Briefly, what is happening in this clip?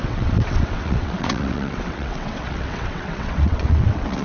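Footsteps walking along a partly snowy road, with a low, uneven wind rumble on the microphone.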